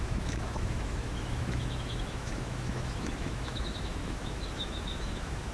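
Steady hiss from a cheap 808 keyfob camera's microphone strapped to a cairn terrier moving through undergrowth, with faint scattered ticks and rustles. A bird chirps faintly in short runs in the middle.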